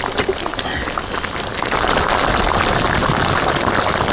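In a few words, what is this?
boiling stew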